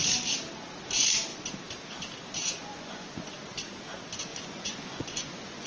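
Hobby RC servo whirring in short bursts as its gears swing the horn to new positions under transmitter stick control: about four quick high-pitched buzzes, with a few faint ticks between them.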